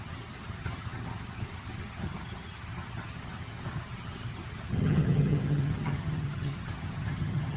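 Steady rain-like hiss with a low rumble underneath. A loud low rumble of thunder swells about four and a half seconds in and dies away over a second or so.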